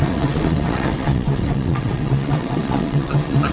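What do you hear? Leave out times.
Steam train running along the line, heard from aboard: steady wheel-and-track rumble with clicks and knocks over the rail joints, and steam hiss.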